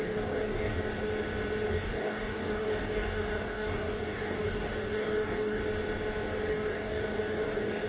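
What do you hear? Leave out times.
Compressed-air paint spray gun hissing as clear lacquer goes onto a panel.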